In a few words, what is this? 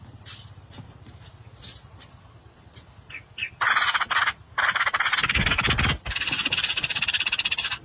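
nestling birds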